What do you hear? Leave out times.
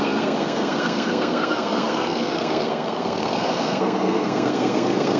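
Small engines of derny pacing motorbikes running as a pack of dernys with cyclists behind them rides past, with voices in the background.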